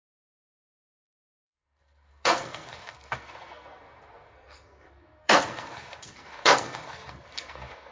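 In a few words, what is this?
rifle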